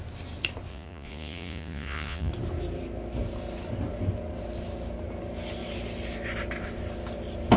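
Photobook pages being turned and rubbed by hand, soft paper rustles. A faint steady hum sits underneath from about two and a half seconds in, and there are two short, louder sounds about seven and a half seconds in.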